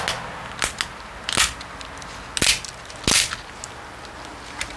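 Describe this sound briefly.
Scattered sharp clicks and taps of tools and small parts being handled during laptop repair work.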